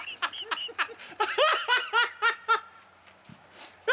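High-pitched laughter in quick, even 'ha-ha' bursts, about four a second, with a short lull before it starts up again near the end.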